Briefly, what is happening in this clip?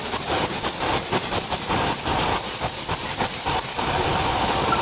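Compressed-air paint spray gun hissing in many quick on-off bursts as the trigger is pulsed while spraying paint onto a car's alloy wheel.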